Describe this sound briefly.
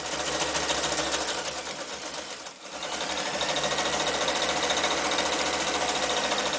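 Janome New Home 552 electric sewing machine stitching a zigzag seam through fabric, the motor and needle mechanism running steadily.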